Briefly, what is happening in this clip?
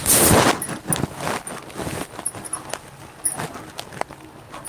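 Hands mixing and kneading wheat-flour dough in a steel bowl: soft, irregular thuds and pats with a few light clicks.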